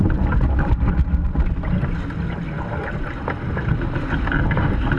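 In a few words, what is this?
sailing catamaran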